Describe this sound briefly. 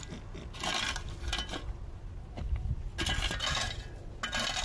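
Metal kitchenware being handled.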